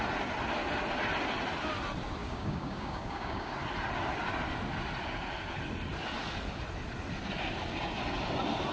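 Ocean surf breaking and washing up the beach in a steady roar, with wind buffeting the microphone as a low, uneven rumble.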